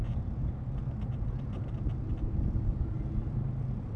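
Bicycle rolling along a paved path, heard from a camera mounted on its handlebars: a steady low rumble with scattered small rattling clicks.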